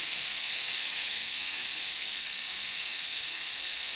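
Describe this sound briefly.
Piston-valve model steam engine running on compressed air, with a steady hiss of air leaking from its unsealed joints. Its valve timing is not yet set.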